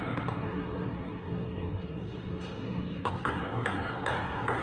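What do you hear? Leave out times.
Table tennis ball clicking off the paddle and table, hit after hit.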